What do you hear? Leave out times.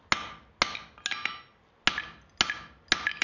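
Hand hammer striking red-hot steel held in tongs on an anvil.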